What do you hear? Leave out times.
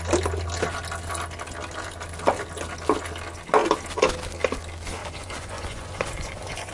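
A tractor's spin-on hydraulic filter being unscrewed by hand, with hydraulic fluid dripping from it, over a low steady hum.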